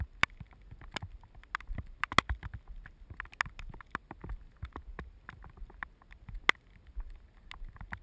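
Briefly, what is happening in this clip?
Raindrops striking the camera housing in a storm.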